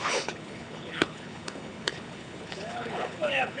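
Sharp single knocks about a second and two seconds in, then spectators' voices calling out near the end.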